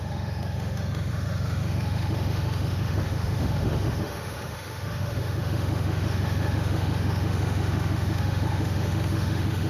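Daihatsu 14B four-cylinder diesel engine idling on a test stand in a steady run, its sound dipping briefly about four seconds in before settling back.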